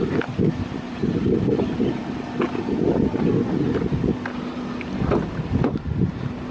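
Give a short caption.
BMW 120i convertible (E88) electro-hydraulic soft-top folding.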